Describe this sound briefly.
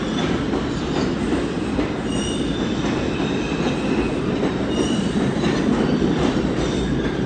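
New York City subway train passing along the tunnel track, a steady loud rumble with wheel squeal that comes and goes and clicking over the rail joints.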